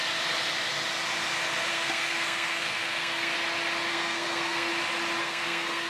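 Electric radiator cooling fans running at a steady speed: an even rush of air with a steady hum on top. The noise cuts off abruptly near the end.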